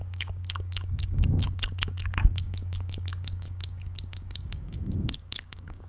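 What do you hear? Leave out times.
Close-miked ASMR mouth sounds.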